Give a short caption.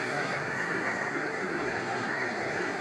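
Claas Lexion 670 combine harvester working through a wheat crop, a steady unbroken drone of engine and machinery.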